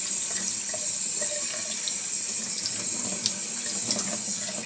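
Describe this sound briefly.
Tap water running steadily into a stainless steel sink as soapy hands are rinsed under the stream.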